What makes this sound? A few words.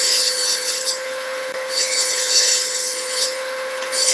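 table saw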